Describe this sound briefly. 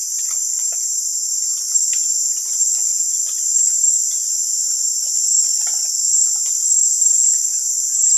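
A loud, high-pitched insect chorus trilling steadily in tropical rainforest.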